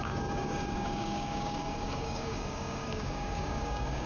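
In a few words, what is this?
crane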